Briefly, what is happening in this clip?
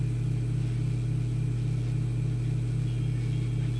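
Steady electrical mains hum, strongest low down with a ladder of evenly spaced overtones, running unchanged; a few faint light clicks over it.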